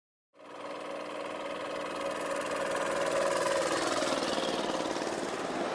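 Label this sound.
motor scooter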